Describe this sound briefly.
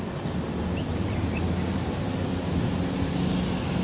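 Steady city background noise heard from high up.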